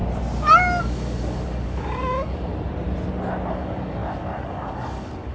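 A domestic cat meowing twice: a loud meow about half a second in and a shorter, fainter one a second or so later, over a steady low background hum.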